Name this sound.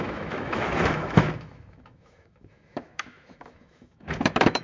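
roll-up door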